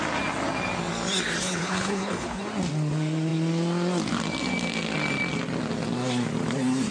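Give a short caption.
Ford Fiesta R5 rally car's turbocharged 1.6-litre four-cylinder engine at full throttle, climbing in pitch and dropping back with each upshift, again and again.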